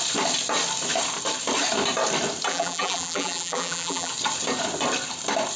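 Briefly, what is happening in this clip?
A spoon stirring food frying in a metal pan, scraping and clinking against the pan over a steady sizzle.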